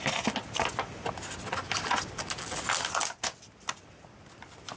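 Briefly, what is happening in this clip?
Protective plastic film being peeled off a tablet's plastic back, crackling and crinkling in several short irregular bursts.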